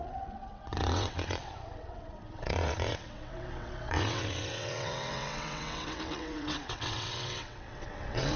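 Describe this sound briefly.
Motorcycle with a gutted (baffle-removed) muffler accelerating: after a few short bursts of noise.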